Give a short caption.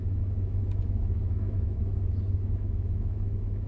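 A combine harvester running while harvesting, heard from inside its cab: a steady, loud, low drone of engine and machinery that holds constant throughout.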